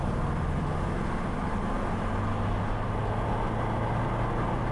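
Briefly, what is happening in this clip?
Emergency vehicle engine running on the move, with a siren.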